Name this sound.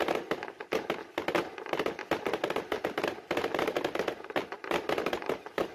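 fireworks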